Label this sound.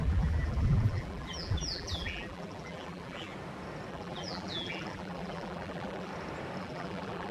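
bird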